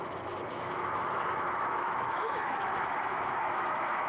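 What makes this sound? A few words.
car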